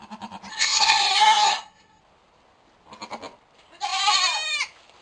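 Newborn goat kid bleating twice: two high-pitched calls of about a second each, the second about four seconds in.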